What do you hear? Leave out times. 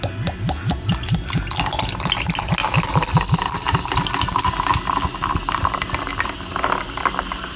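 Kombucha poured from a glass bottle over ice into a drinking glass.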